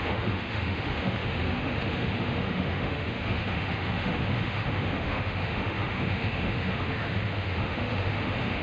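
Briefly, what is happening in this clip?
Cab noise of LMS Black Five 4-6-0 steam locomotive 44767 on the move, heard from the footplate: a steady, loud mix of running and rattling with wheels on the rails and steam hiss. The sound changes a moment after it starts, at a cut between clips.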